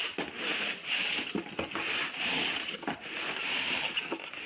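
Polystyrene foam packing blocks and the plastic-wrapped subwoofer scraping and rustling against a cardboard box as they are pulled out, with a few sharp cracks and knocks.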